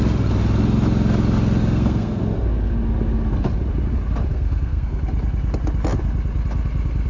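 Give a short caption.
Argo 8x8 750HDi's V-twin engine, heard from the driver's seat, running steadily.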